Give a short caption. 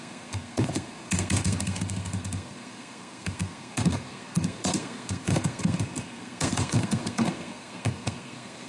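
Typing on a computer keyboard.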